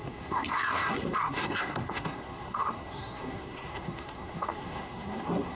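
Goat kids' hooves knocking and scuffing on a wooden pallet under a hay pile, with short animal cries mixed in. There is a burst of knocks about half a second in and a few scattered ones later.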